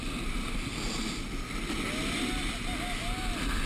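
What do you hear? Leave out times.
Snowboard sliding and carving over groomed snow, a continuous scraping hiss mixed with wind rushing over the camera microphone.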